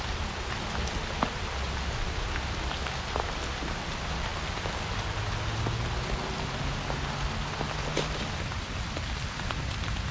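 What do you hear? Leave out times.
Steady pattering hiss like rain falling on leaves and surfaces, with scattered single drips or ticks.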